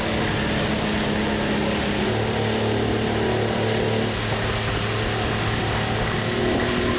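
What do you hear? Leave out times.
Outboard motor of a small speedboat running hard at planing speed, its steady hum drifting slightly in pitch, over wind and the rush of the hull through choppy water.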